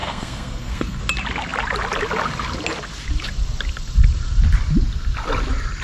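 Light splashing and small knocks of water and gear around a plastic sit-on-top kayak, irregular rather than rhythmic. There is a low thump about four seconds in and a sharp click near the end.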